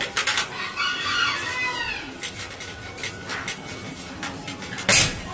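A rooster crows once in the background, a single call of a little over a second that rises and then falls in pitch. A few light clicks come before it, and a single sharp knock near the end is the loudest sound.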